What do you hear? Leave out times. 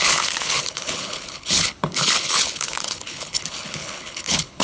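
Crunchy slime packed with clear plastic beads being squeezed and kneaded by hand: dense crackling and crunching in uneven spurts.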